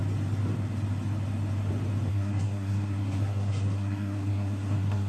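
Steady low mechanical hum, even in level throughout, with a few faint high ticks about halfway through.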